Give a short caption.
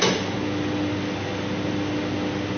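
Brother industrial sewing machine being worked.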